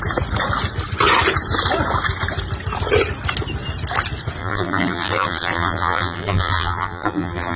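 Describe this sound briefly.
Water splashing and sloshing in a trough as a baby elephant's trunk swishes and slaps through it, with repeated irregular splashes.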